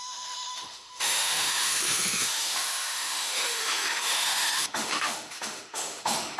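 Handheld electric tile cutter (marble cutter) cutting a ceramic wall tile. It starts about half a second in, runs loud and harsh for almost four seconds, then stops.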